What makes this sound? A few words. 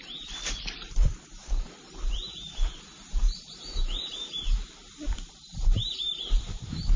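footsteps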